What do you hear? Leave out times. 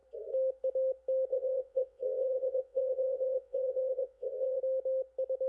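Morse code (CW) from an Icom IC-746PRO HF transceiver: a single mid-pitched tone keyed on and off in dots and dashes at an even, conversational sending speed.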